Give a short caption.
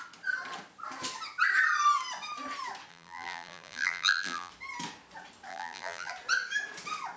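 Eighteen-day-old husky puppies whimpering and whining in many short high-pitched cries.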